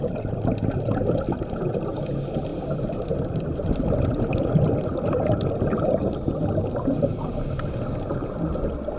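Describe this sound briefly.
Underwater sound picked up through a camera housing.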